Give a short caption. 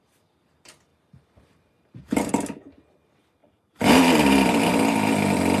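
MDS 40 two-stroke model glow engine being hand-started by flicking its propeller.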